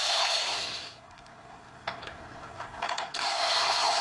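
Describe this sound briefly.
A cordless electric screwdriver backs screws out of a plastic clock cabinet.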